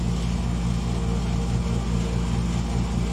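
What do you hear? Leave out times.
Steady mechanical hum made of several constant tones over a low rumble, unchanging throughout.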